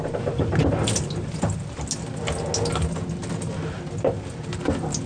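Water trickling and dripping from the open housing of an inline freshwater strainer as its clear plastic bowl is unscrewed, with scattered small clicks from the plastic under a low steady hum.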